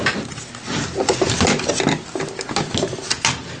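Irregular plastic clicks and knocks from an HP x360 laptop's bottom casing being handled and lifted away from the chassis, with one sharp snap near the end.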